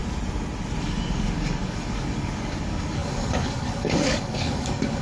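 Steady low background rumble, with two short knocks about three and a half and four seconds in.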